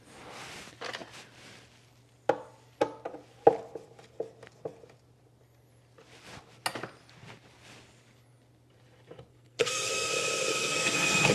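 Several sharp clicks and knocks of wood and metal as a hand saw is handled and secured in a wooden wall-mounted saw holder. Near the end a power drill runs steadily at one speed for about two seconds and then stops abruptly.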